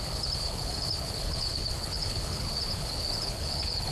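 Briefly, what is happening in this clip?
A steady, high-pitched chorus of trilling insects, pulsing rapidly without a break.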